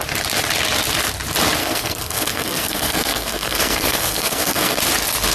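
Plastic yarn bag crinkling and rustling continuously as it is handled and the skeins are packed back into it, with many small sharp crackles.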